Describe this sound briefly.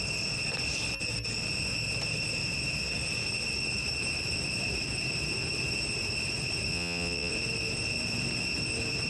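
A continuous insect drone: several steady high-pitched tones holding unchanged, over a low rumble.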